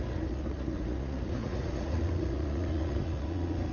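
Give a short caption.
ATV engine running steadily while the quad travels along a dirt trail, a continuous low drone.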